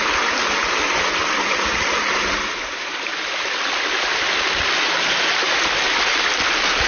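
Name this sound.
stream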